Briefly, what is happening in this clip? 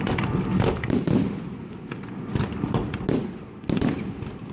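Aerial fireworks display.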